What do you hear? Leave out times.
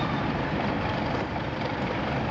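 A pair of Class 31 diesel locomotives' English Electric engines running as the train draws slowly into the platform, getting steadily louder as the locomotive approaches.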